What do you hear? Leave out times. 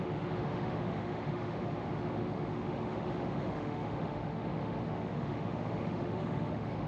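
Scania P410 car-carrier truck under way at a steady pace: an even diesel engine drone mixed with tyre and road noise, with faint steady tones fading in and out.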